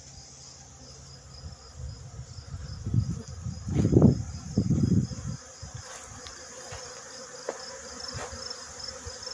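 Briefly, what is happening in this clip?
Many honeybees buzzing around stacked hive boxes.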